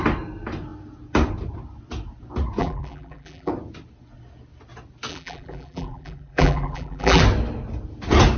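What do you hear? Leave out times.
Samsung gas range's oven door being worked onto its hinges: about a dozen irregular clunks and rattles as the metal-and-glass door knocks against the hinge arms, not yet seated.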